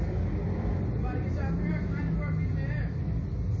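Indistinct talking over a steady low rumble. A short exclamation, "Sweet", comes near the end.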